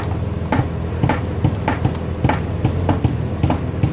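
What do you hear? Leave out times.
Heavy machine's engine running with a steady low hum while it holds a concrete pile on its cable.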